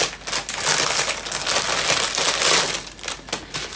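Clear plastic bag crinkling as it is handled and opened by hand, irregular crackles that die down about two and a half seconds in.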